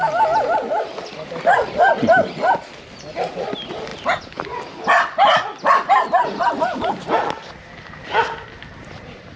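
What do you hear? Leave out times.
Dogs barking and yipping.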